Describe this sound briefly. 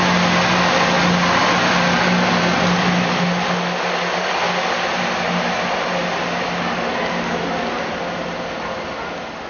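CrossCountry Class 170 Turbostar diesel multiple unit running along the platform, its underfloor diesel engines droning steadily.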